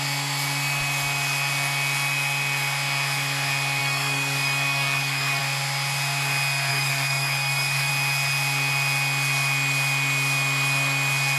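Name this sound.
orbital sander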